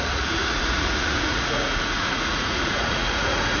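Pen-style tattoo machine running at a steady low hum while the needle is drawn across skin.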